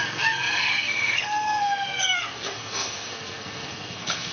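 A rooster crowing once, a drawn-out call that falls in pitch at the end. Under it runs a low steady hum, with a few clicks in the second half.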